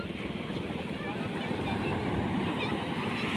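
Surf breaking and washing up a sandy beach, a steady rushing that grows louder towards the end, with faint distant voices calling.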